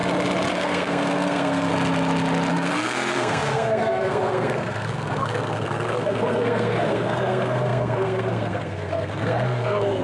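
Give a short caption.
Monster truck engine revving hard, its pitch climbing and falling again and again.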